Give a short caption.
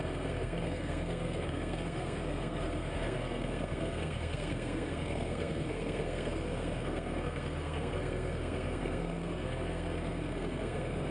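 Massey Ferguson 590 tractor's four-cylinder Perkins diesel running steadily as the tractor drives along, heard from inside its open, windowless cab.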